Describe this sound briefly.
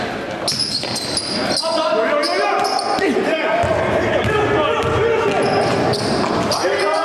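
Basketballs bouncing on a gym floor, with indistinct voices of players and spectators throughout, echoing in the gymnasium.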